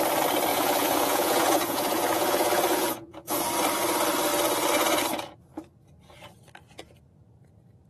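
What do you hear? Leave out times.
Sewing machine converted into a jigsaw, its reciprocating saw blade cutting through a thin board with a fast, even chatter.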